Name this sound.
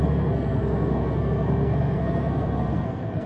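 bus engine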